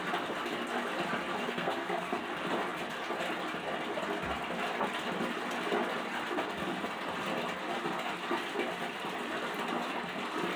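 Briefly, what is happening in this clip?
Water running steadily from a bathroom tap.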